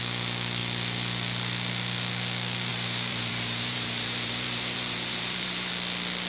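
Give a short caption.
Steady low electrical hum with faint hiss and no other sound: the blank stretch of an off-air videotape recording between programme segments.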